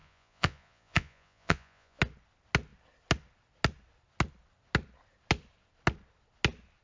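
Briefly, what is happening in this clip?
A hatchet chopping into wood.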